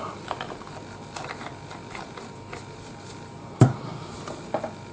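Light clicks and taps of painting tools and paint items handled on a hobby desk while paint is mixed on a palette, with one louder knock a little under four seconds in.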